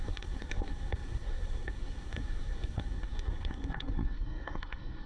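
River water heard underwater through a submerged camera: a steady low rumble of current with scattered short clicks and pops throughout.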